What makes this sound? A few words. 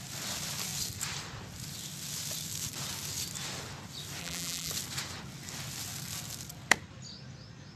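sand pouring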